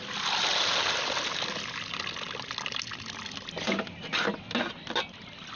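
Wet pieces of salted dried fish being scooped out of a pot of hot soaking water with a steel ladle, water splashing and pouring back into the pot for a couple of seconds. A few sharp clinks and knocks of the ladle and fish against the steel pot and plate follow.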